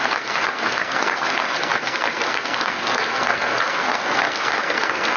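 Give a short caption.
Audience applauding: many hands clapping in a dense, steady crackle, holding at an even level.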